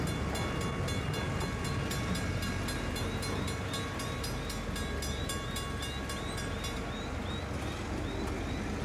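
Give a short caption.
Freight train of container and box wagons rolling over a level crossing, with steady wheel-on-rail noise.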